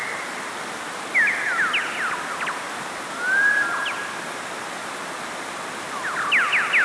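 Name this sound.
stream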